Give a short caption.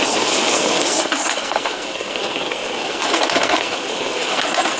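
Coronet hummingbird's wings humming as it hovers, with a few short high chirps.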